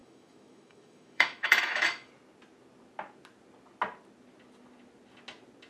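A spoon clinking and scraping against a small glass bowl while stirring a thin sauce. There is a quick run of loud clinks about a second in, then a few single taps spread through the rest.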